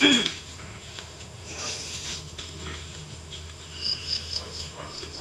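A chicken gives a short loud squawk just after the start, and hens cluck in short rising calls near the end. An insect chirps in quick high pulses, about five a second, stopping early on and coming back about four seconds in.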